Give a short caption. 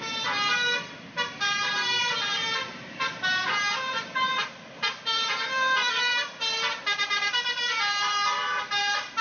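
Tour bus telolet horn playing a fast tune of short notes that jump up and down in pitch, with brief gaps between them.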